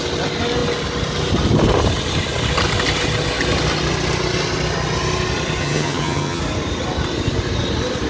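Steady outdoor road-traffic noise, the low hum of distant vehicle engines, with one vehicle passing more loudly about one and a half seconds in.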